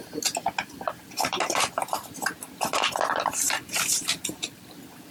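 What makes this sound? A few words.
paper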